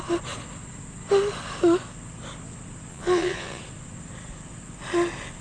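A woman sobbing: a series of short, catching cries and gasps, about six of them, spaced a second or two apart.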